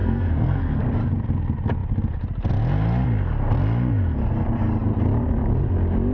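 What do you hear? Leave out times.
ATV (four-wheeler) engine revving up and easing off as it drives through deep snow.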